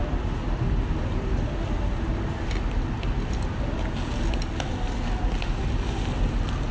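Mackerel fillet sizzling and crackling on a wire-mesh grill over charcoal. A few sharp clicks of metal tongs on the mesh come from about two and a half seconds in as the fish is turned, and the sizzle grows brighter after that as fat drips onto the coals and flares.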